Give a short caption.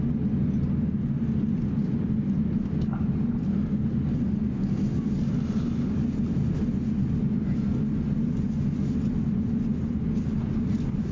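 Cabin noise inside an Airbus A350-900 taxiing: a steady low hum and rumble from its Rolls-Royce Trent XWB engines at taxi power, with a few faint ticks.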